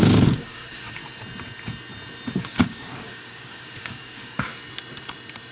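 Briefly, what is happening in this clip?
Camera handling noise.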